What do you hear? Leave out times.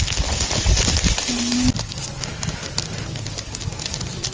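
Hands kneading and squeezing raw chicken intestines with herbs and chillies in a metal basin.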